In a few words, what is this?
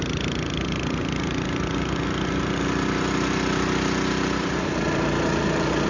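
snowblower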